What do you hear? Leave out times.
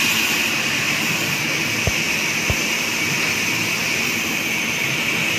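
A steady whooshing machine noise, like a large motor or fan running without pause.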